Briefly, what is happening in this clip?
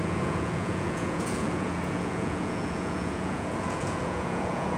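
MTR M-train electric multiple unit running, heard from inside the passenger car: a steady rumble of wheels and car body with a faint low hum.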